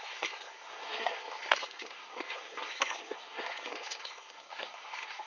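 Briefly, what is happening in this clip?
Kayak paddle strokes in calm lake water.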